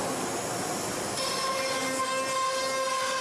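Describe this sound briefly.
CNC router running with a steady high-pitched spindle whine while it routes a sheet on its bed.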